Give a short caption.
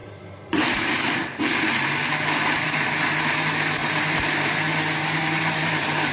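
Electric mixer grinder with a steel jar grinding raw coconut, onion, garlic and soaked toor dal into a masala paste.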